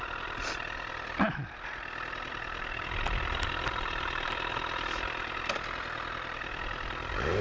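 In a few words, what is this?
motorcycle engine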